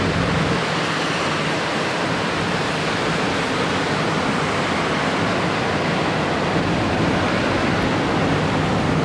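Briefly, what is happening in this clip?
Typhoon storm noise: a steady, even rush of wind that hardly changes in level.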